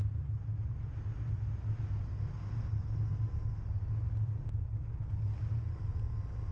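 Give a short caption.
The Rotax 503 two-stroke twin of a FlySynthesis Storch ultralight idling with its propeller turning, under a heavy low rumble of wind on the microphone.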